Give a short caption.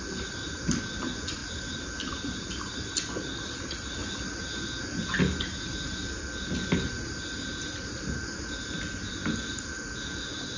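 Crickets chirping steadily in the background.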